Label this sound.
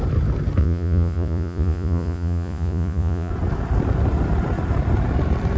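wind noise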